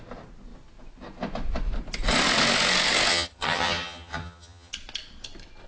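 A small power tool runs for just over a second, about two seconds in, taking out a mud guard bolt. Around it come scattered clicks and knocks of plastic push pins being pried out of a 3rd-gen Toyota 4Runner's rear mud guard with a hook pick.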